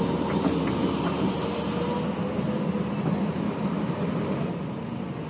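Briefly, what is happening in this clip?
Crawler excavator's diesel engine running steadily, with a thin, steady whine over the low engine sound.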